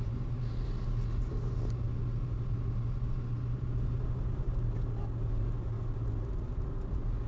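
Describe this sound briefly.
Car interior noise while driving at motorway speed: a steady low engine and road drone mixed with tyre noise.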